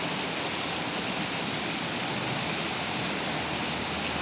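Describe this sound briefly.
Steady rush of a river flowing over rocks, an even hiss with no break.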